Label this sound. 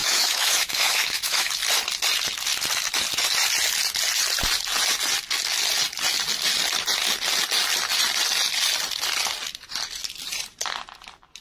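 plastic bag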